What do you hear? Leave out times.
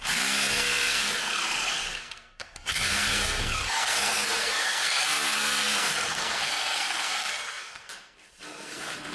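Electric hammer drill working its bit into old brick and mortar, its motor note dipping and rising under load.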